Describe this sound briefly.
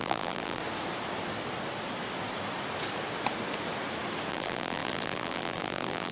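Steady hiss of rushing water, with a few sharp scuffs and knocks.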